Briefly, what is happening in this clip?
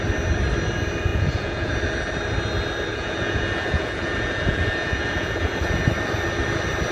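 A parked truck running steadily: a low, uneven rumble under faint steady whining tones.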